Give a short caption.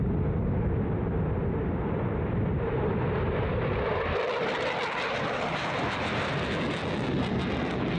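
Jet noise from a twin-engine F-15 Eagle fighter climbing out after takeoff, a steady loud rush.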